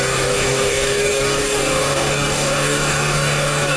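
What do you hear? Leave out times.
Kawasaki Z900RS's inline-four engine running through a full-system exhaust while the motorcycle rides along, its note climbing slowly in pitch and stepping back down a few times. Heard inside a road tunnel.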